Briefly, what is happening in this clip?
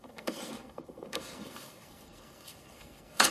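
A cloth rubbing and wiping over the plastic body and paper tray of an all-in-one printer, with scattered plastic clicks and taps.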